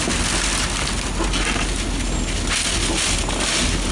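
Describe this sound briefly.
Dry coconut-leaf midribs (ekel) rustling and clicking against each other as coir string is wound and pulled tight around the broom bundle: faint, irregular crinkling with scattered sharp ticks.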